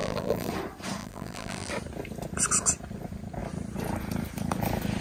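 Kitten purring faintly and steadily while eating meat, with a few soft chewing clicks and smacks.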